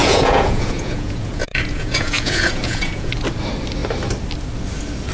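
Tire irons clinking and scraping against a spoked dirt bike rim as the tire bead is levered over it: faint, scattered metallic clinks with some rubbing.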